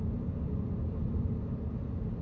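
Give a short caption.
A steady rushing noise of falling water.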